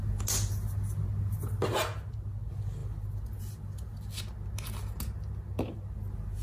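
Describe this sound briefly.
Plastic glitter shaker bottles handled over a glass bowl: about half a dozen sharp clicks of the plastic caps and three short noisy shakes as glitter is tipped out, over a steady low hum.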